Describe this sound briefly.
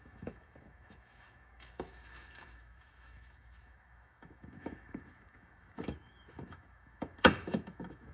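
Scattered small clicks and taps of hand tools, a micro flathead screwdriver and pliers, working plastic push rivets out of a car's wheel-arch molding. A handful of louder, sharper clicks stand out among them.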